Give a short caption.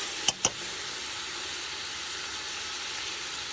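Turkey wings and pigtails sizzling in a pot, a steady frying hiss broken by scattered sharp clicks and knocks.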